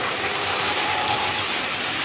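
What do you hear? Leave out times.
Model passenger train, a diesel locomotive with red coaches, running past on the layout's track.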